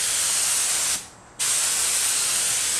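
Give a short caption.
Compressed-air paint spray gun spraying clear coat onto a carbon fiber panel.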